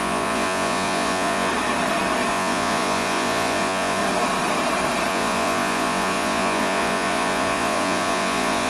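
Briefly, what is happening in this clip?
Lopet propane bench burner running with a focused flame: a steady, even hiss with no change in level.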